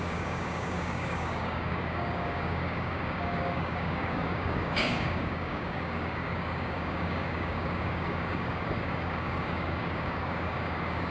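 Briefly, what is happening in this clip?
DD51 diesel-hydraulic locomotive idling steadily at close range, a low even engine drone.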